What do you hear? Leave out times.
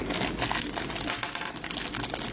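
Thin clear plastic packaging bags crinkling and crackling steadily as hands handle them and work small figure parts out of them.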